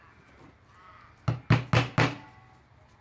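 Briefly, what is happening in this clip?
A hammer driving a nail into a board: three quick runs of four or five blows each.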